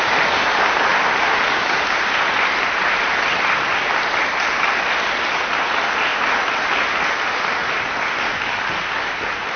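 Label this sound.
audience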